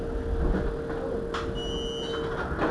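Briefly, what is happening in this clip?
Irizar i2e electric bus standing at a stop with a steady electric whine.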